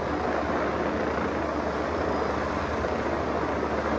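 Helicopter flying overhead: steady rotor and engine noise that cuts off abruptly near the end.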